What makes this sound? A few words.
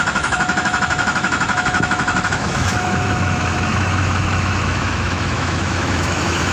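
diesel engine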